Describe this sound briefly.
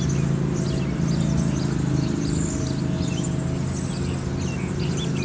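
Outdoor ambience: many small birds chirping over a steady low rumble.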